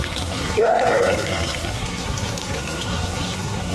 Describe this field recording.
a few hours later, in the dark... (Sony PCM D50, Primo EM172)